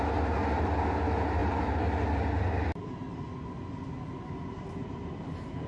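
Metro train heard from inside the carriage: a loud, steady running rumble with a strong low hum. About two and a half seconds in it cuts off sharply to a quieter, steady cabin hum.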